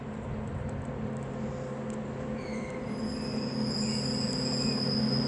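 Colas Rail on-track maintenance machine running slowly toward the listener, its diesel engine humming and growing louder as it nears. A high, steady squeal from the running gear comes in about two and a half seconds in.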